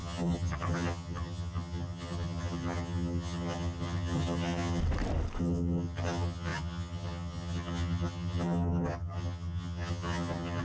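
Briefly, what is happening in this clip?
Mountain bike riding fast down a dirt singletrack: continuous wind rumble on the camera's microphone over tyre noise on the dirt.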